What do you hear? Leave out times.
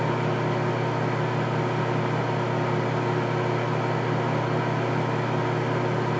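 Rival microwave oven running: a steady low hum with fainter, steady higher tones over it, unchanging throughout.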